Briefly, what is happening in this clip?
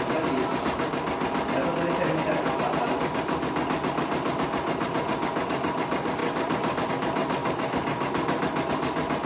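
CNY E960 computerized embroidery machine stitching a design, its needle running in a fast, even rhythm.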